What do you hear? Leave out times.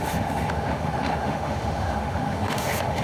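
Glossy K-pop album pages being handled and turned by hand: a few short paper rustles and taps.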